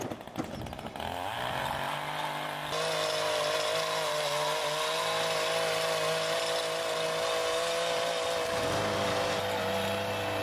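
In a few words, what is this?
lawn mower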